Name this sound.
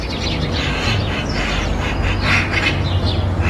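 crow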